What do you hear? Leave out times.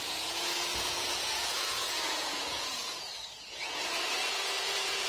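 Corded electric drill running while stripping paint off a bicycle frame: a steady motor whine over a harsh scraping hiss.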